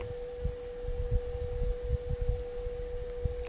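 Irregular low rumbles of wind buffeting the microphone, over a steady faint pure tone that holds one pitch throughout.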